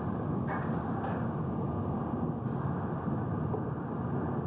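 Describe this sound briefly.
Steady rumbling background noise, fairly loud and mechanical-sounding, with a few faint brief clicks.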